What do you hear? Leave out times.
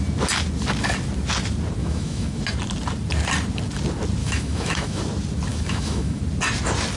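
Puppy chewing dry kibble picked up off the carpet: sharp, irregular crunches in scattered clusters.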